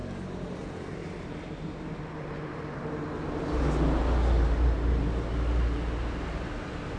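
A road vehicle passing by: a low rumble that swells about three seconds in, peaks and fades away over a few seconds, over steady street noise.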